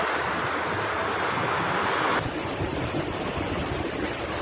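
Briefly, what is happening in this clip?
Loud, steady rush of tornado wind and rain battering a phone microphone.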